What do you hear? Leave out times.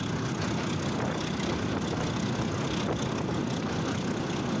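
Passenger train running along the track, heard from the carriage roof: a steady rumble and rattle of the moving train.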